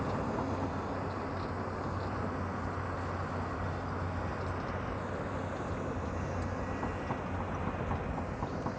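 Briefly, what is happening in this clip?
Hyundai crawler excavator's diesel engine running steadily under load.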